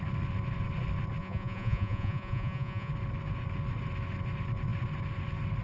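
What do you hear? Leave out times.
Evinrude 50 hp E-TEC two-stroke outboard motor running steadily under way, with a constant engine whine over a low rumble.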